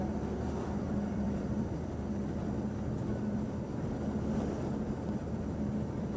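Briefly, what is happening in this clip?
Steady engine and road noise of a moving vehicle cruising on a highway: an even rushing drone with a steady low hum.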